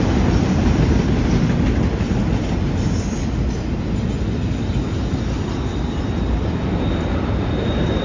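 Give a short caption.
Enclosed autorack freight cars rolling past with a steady rumble of wheels on rail.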